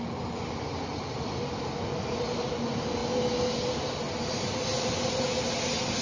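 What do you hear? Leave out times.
700 series Shinkansen train pulling out of the station.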